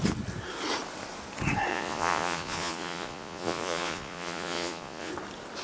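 A tree climber's clothing and gear scraping and rustling against rough tree bark, with irregular knocks and two heavier bumps, one near the start and one about one and a half seconds in.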